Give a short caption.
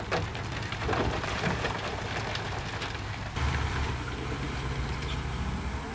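Rocks clattering and sliding out of a tipping dump truck body.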